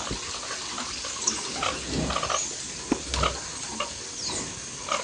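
Zebu cattle in a dirt corral making short, low grunting sounds, twice in the middle, among scattered small knocks and faint bird chirps.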